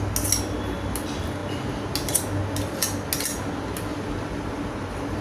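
Wire whisk and metal spoon clinking and scraping against a glass bowl while stirring thick mango pulp into strained yogurt: about a dozen irregular clinks over the first four seconds, then they stop.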